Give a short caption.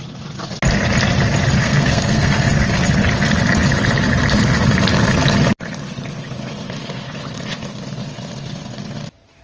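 Thick beef rendang sauce simmering and sputtering in a stainless steel pan.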